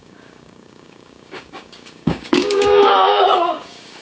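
A dunk on a small toy basketball hoop: two sharp knocks about two seconds in, then a loud, drawn-out, wavering yell lasting over a second.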